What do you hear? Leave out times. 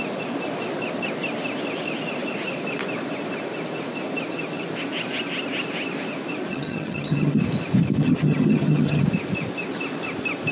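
Steady rush of the river at Brooks Falls.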